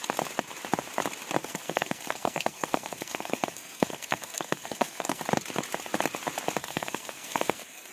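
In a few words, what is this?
rain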